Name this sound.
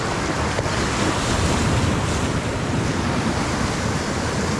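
river rapids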